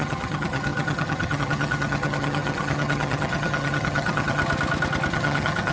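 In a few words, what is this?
tractor engine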